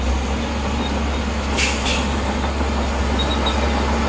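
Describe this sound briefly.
Heavy diesel earthmoving machinery running steadily under load, a deep engine drone with a wavering whine above it.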